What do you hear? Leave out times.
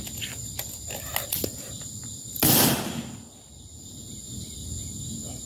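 A handful of light clicks and knocks as the Smith & Wesson Model 66 .357 Magnum revolver is handled and reloaded.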